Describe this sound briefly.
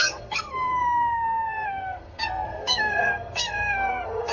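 Pinscher puppy crying.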